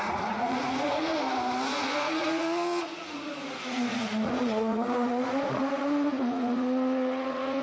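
Race-prepared first-generation VW Scirocco hill-climb car accelerating hard, its engine note climbing in pitch. A sudden drop in pitch about two-thirds of the way through is an upshift, after which the note climbs again.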